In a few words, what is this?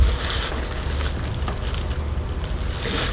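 paper packaging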